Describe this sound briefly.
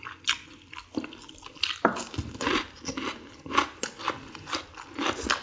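Close-up mouth sounds of several people eating boiled chicken: chewing and biting, with many short wet clicks and smacks.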